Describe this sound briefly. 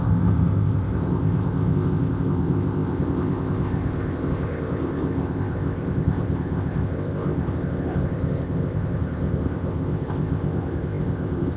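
A train running steadily on its track.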